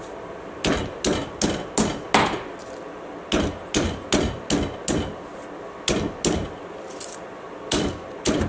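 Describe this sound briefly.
Stone pestle pounding garlic and green chillies in a black stone mortar: sharp knocks in short bursts of a few strokes.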